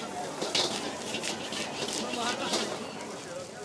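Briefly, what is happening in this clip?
Metal spatula and ladle clattering and scraping rapidly against a wok as shredded cabbage and chicken are stir-fried over high heat, with hot oil sizzling.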